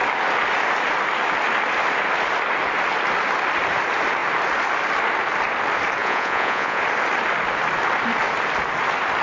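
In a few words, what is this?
applause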